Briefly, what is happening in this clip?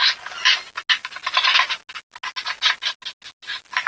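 Sharp wood chisel paring a chamfer along the edge of a wooden bench hook by hand. Faint, short slicing scrapes come as separate strokes.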